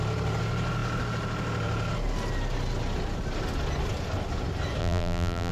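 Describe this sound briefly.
John Deere 5310 tractor's three-cylinder diesel engine running steadily, heard from the driver's seat.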